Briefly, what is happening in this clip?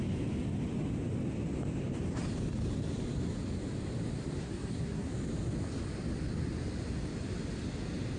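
Wind blowing on the microphone, a steady low rushing noise that buffets the sound, with ocean surf on a sandy beach mixed in.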